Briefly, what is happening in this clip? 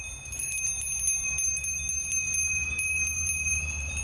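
Goat neck bells ringing and clinking as the herd grazes: several bells at different pitches ring on together, with many small strikes.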